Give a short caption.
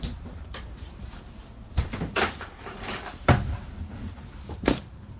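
Several sharp, irregular knocks and clunks inside a trailer's interior.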